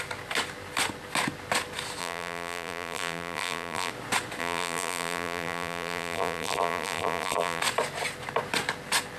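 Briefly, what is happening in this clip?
A deck of tarot cards being shuffled hand to hand: faint, irregular clicks and slaps of cards against each other, coming in short flurries with pauses between.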